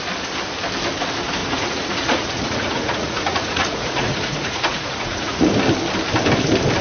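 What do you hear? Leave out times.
Thunderstorm: steady rain falling, with many sharp drop ticks.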